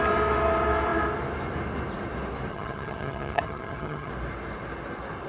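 A Metrolink commuter train's horn holds a chord of several notes over the train's low rumble and cuts off about a second in. The train noise then fades as it pulls away, with a single sharp click near the middle.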